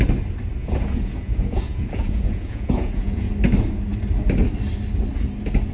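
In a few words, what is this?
train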